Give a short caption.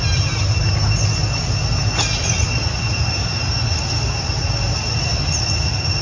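Outdoor ambience: a steady high insect drone held on two pitches, with short bird chirps scattered throughout, over a low steady rumble.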